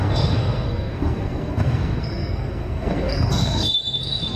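Basketball game on a hardwood gym court: the ball bouncing and sneakers squeaking, the longest squeak about three and a half seconds in, over the steady echoing din of the hall.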